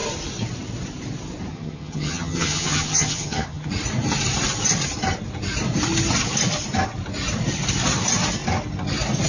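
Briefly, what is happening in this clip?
Automatic grain bag-filling packaging machinery running.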